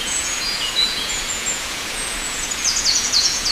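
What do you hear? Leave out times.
Birds chirping and singing, many short high calls overlapping one another, over a faint steady hiss.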